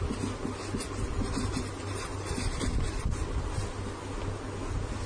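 Pen writing on paper: faint, irregular scratching strokes as words are written by hand, over a low steady hum.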